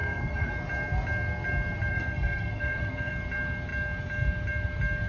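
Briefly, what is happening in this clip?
Railroad crossing bell ringing at a quick, even rhythm over the low rumble of a passing train.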